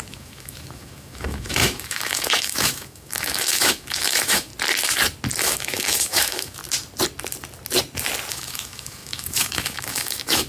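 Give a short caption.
Hands squishing and stretching glossy slime mixed with small foam beads: a sticky, wet crackling of many small pops and clicks in irregular bursts.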